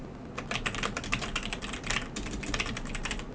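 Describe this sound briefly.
Computer keyboard typing.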